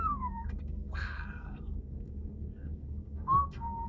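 Steady low hum of a ship heard from inside its superstructure, with high squeaks over it: a falling squeal at the start, and a sharp squeak with a knock about three and a half seconds in that holds a short steady tone.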